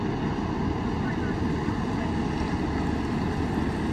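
Steady low rumble of slow-moving emergency vehicles, a Chevrolet Tahoe chief's SUV leading a fire engine, with wind on the microphone.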